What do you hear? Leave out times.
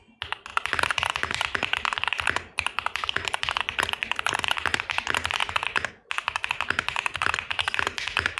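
Fast, continuous typing on a Bakeneko 60 mechanical keyboard with lubed Tecsee linear switches, a POM plate and PBT keycaps: a dense run of key clacks.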